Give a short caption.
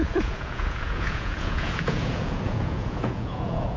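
Knocks and thuds as a hockey player comes through the bench door at the boards of a roller hockey rink and sits down on the bench.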